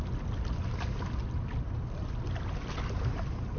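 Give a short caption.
Steady wind rumble on the microphone with water lapping below, scattered with small clicks and splashes.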